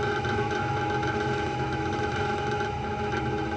ferry boat railing vibrations, Istanbul
contact microphone placed on the railing of a ferry boat
22 February 2010, 14:43